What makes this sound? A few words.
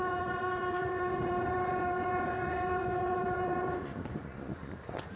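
train horn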